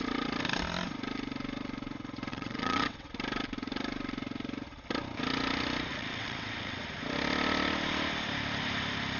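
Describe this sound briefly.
Dirt bike engine revving up and down while riding a rough trail, with knocks and clatter from the bumps.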